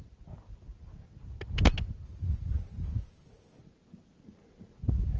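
A horse's hooves thudding on sandy ground as she canters around the pen, quieter for a moment before starting up again near the end. A few sharp clicks about one and a half seconds in.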